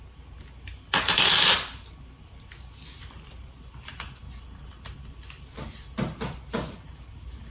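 Small metal Allen wrench dropped onto a wooden table, clattering briefly about a second in. Later a few soft clicks and knocks as a lightsaber hilt is handled.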